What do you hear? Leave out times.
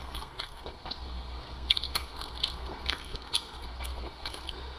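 Close-miked eating: a person biting and chewing braised pork trotter with rice, a dense run of short clicks and smacks throughout.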